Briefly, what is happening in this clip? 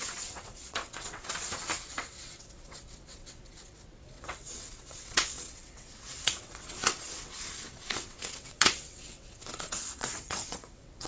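A sheet of paper being handled and cut with scissors.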